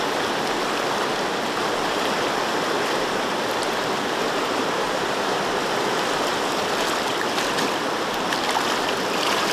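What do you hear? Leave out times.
Fast river current rushing over rocks in a riffle, a steady rush of water; the river is running high after rain.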